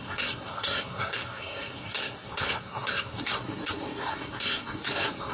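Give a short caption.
Metal spatula clanking and scraping against a steel wok while stirring.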